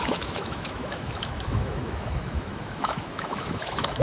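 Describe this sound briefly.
Hooked white bass splashing at the surface beside a plastic kayak as it is reeled in, with scattered clicks and knocks from the rod, reel and hull.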